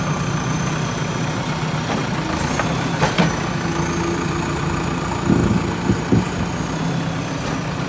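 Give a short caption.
JCB backhoe loader's diesel engine running steadily as the front loader bucket pushes through mud. A thin high whine wavers in pitch above it, and there are a few sharp knocks.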